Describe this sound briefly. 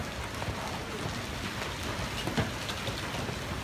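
Supercell downpour of rain and hail on a parking lot: a steady hiss, with a few faint sharp ticks of hailstones striking.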